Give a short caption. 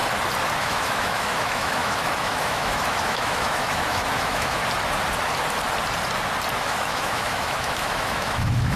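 Rain falling steadily, an even hiss.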